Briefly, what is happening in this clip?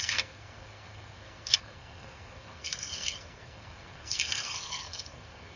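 Peel-off face mask being pulled away from the skin.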